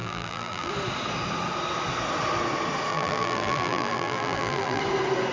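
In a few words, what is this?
train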